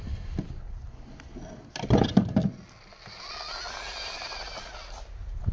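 FTX Ravine RC crawler's wheels and chassis knocking and clattering as it drops off a ramp onto tarmac, about one and a half seconds in. Then the whine of its two 380 electric motors rises and falls as it drives on.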